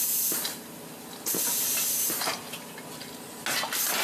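Compressed air hissing in three short bursts as the scissor mechanism's 2-inch-bore pneumatic cylinder is fired at 60 PSI: one at the start, one about one and a half seconds in, and one near the end. A few light clicks come between the bursts.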